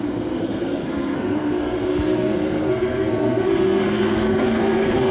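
Outboard engines of small racing powerboats running at full throttle: a steady, high-pitched drone that grows louder toward the end as a boat comes closer.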